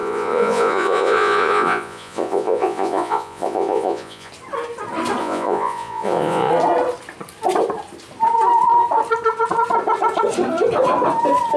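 Hens clucking and calling: runs of short clucks broken by a few longer, drawn-out calls.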